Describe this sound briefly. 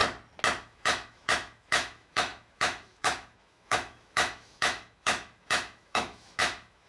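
Heavy blacksmith's hammer striking a glowing, freshly forge-welded steel bar on the anvil face, drawing it out into a taper.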